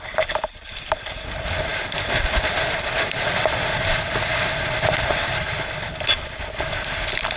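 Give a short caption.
Steady muffled rush of wind and water chop on a sailing kayak, with scattered ticks and taps of spray and drops hitting the action camera's housing.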